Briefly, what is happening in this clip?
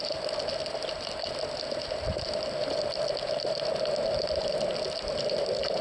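Underwater ambience picked up by a camera while snorkeling.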